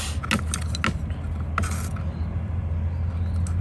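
A few light clicks and a short rustle as a small plant pot and tweezers are handled on a work table, over a steady low hum.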